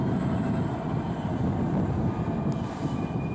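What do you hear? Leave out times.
A Class 66 diesel-electric locomotive's two-stroke V12 diesel engine is running in a low, steady rumble as it shunts slowly through the yard.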